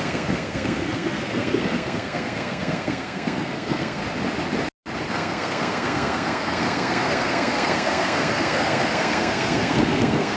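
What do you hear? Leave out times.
Ocean surf: waves breaking and washing up the beach in a steady rush of noise.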